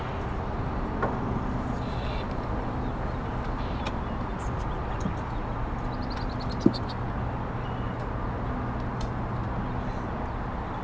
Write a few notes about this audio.
Recorded above water on Tender 1 with SAIC Eco Design Chicago River Works class taught by Linda Keane and Eric Leonardson